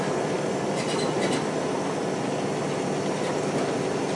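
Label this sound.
bus engine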